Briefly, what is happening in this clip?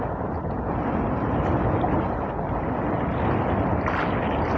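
Steady wind on the microphone and sea water lapping against the hull of a small fishing boat drifting on choppy open sea.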